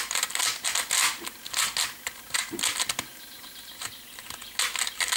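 3x3 Rubik's cube being turned by hand: quick clicking and clacking of the plastic layers, pausing for about a second past the middle, then resuming.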